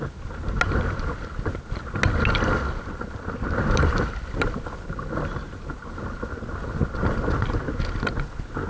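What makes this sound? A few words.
water splashing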